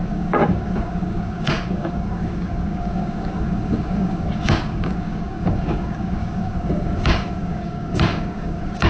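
Kitchen knife cutting Nanking cherries on a plastic cutting board: a sharp tap each time the blade hits the board, about eight at uneven intervals and closer together in the second half, over a steady low hum.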